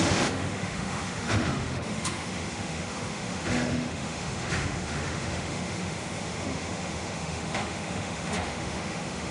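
Wheeled metal roll cages rolling over a concrete floor and ramp: a steady rumble with scattered knocks and clanks.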